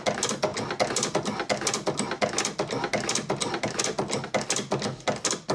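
Drummond Mk2 hand shaper worked by its hand lever, the ram stroking rapidly back and forth with a stream of clicks and metallic scrapes from the tool and slideways. It stops suddenly near the end.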